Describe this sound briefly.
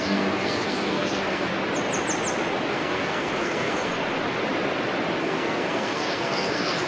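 Steady rushing of water.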